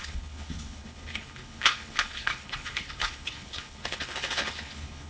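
Light, scattered clicks and short rattles of M&M candies knocking against a clear plastic shaker dome and each other, with a denser run of quick clicks about four and a half seconds in.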